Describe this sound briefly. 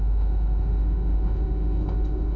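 ADL Enviro400 double-decker bus under way.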